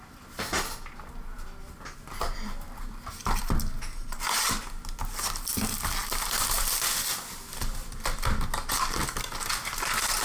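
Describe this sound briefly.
Upper Deck hockey card packs being torn open by hand, the wrappers crinkling and crackling irregularly, with cards being handled.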